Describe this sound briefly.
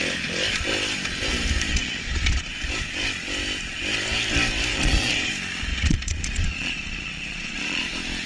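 Dirt bike engine being ridden on a motocross track, revving up and backing off again and again as the throttle opens and closes.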